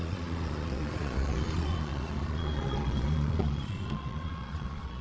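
Steady low rumble of street traffic, swelling a little about three seconds in.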